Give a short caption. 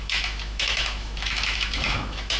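Computer keyboard typing: faint, irregular keystroke clicks in short runs with brief pauses.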